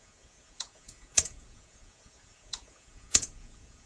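Computer keyboard keys pressed one at a time while commas are deleted from a long number: about five separate clicks with gaps between them, two of them louder.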